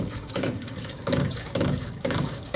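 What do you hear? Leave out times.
Homemade non-electric water pump working.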